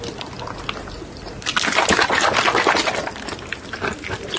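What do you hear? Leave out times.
Close-miked chewing of a spicy pork-floss bun: two spells of crunchy, crackling mouth sounds.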